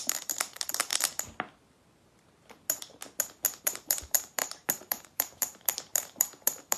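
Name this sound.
marbles in jar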